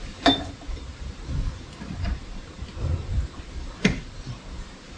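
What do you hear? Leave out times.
A screwdriver worked by hand into the cargo-area trim material over the rear strut mounts.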